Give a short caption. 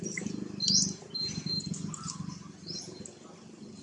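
Small birds chirping in short repeated notes, with a low rumble of background noise that swells and fades.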